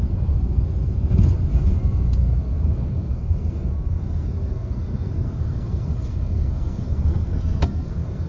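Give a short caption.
Steady low rumble of a car being driven, heard from inside the cabin: road and engine noise, with a few faint clicks.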